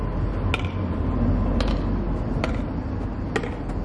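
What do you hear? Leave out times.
Badminton rally.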